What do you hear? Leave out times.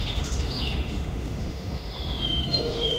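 Morning chorus of several songbirds singing and chirping over one another, with many short, quick phrases overlapping throughout. A steady low rumble runs underneath.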